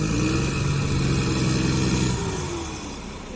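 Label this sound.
boat engine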